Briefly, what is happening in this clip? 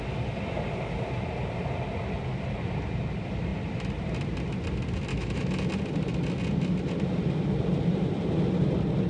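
Steady low rumble of the touchless car wash's machinery and the car, heard from inside the cabin, growing steadily louder as the car moves through the wash's last stage and out.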